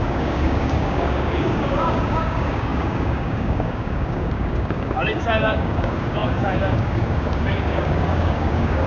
neoscenes: stairs at Australia Square
Sydney NSW, Australia, 12 November 2009